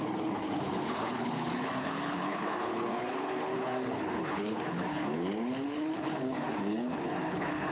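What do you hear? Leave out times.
Several demolition derby mini trucks and small SUVs revving their engines at once, a loud continuous din of overlapping pitches that keep climbing and falling as the drivers accelerate and back off across the arena.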